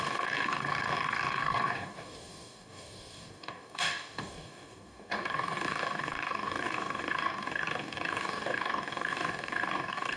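Hand-cranked pasta machine rolling a sheet of stiff cannoli dough: a steady, rhythmic whirring of the crank and rollers. It stops about one and a half seconds in, a single sharp knock follows, and it starts again about halfway through.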